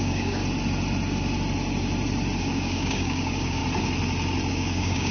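JCB backhoe loader's diesel engine running steadily at low revs, an even low hum with no change in pitch.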